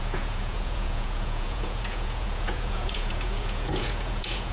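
Light clicks and taps of small parts being handled and fitted onto a supercharger assembly, a handful of separate ticks with the sharpest two near the end, over a steady low hum.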